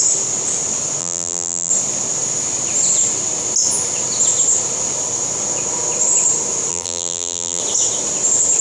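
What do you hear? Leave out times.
Insects calling in chorus.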